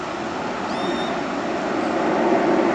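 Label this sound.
jet engine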